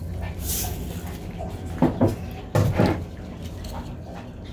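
Candy sprinkles shaken from a plastic shaker jar into a bowl: a brief rattle about a second in. Then a few short squeaky whines, each falling in pitch, around two and three seconds in.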